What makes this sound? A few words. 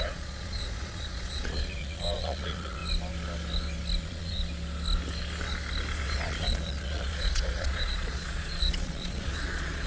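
chirping animal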